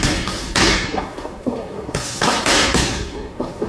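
Gloved punches landing in a boxing gym: a string of irregular thuds and slaps, each trailing off in the echo of a large hall.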